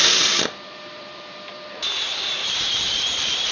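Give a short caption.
Workshop power tools at work on metal, in edited snippets.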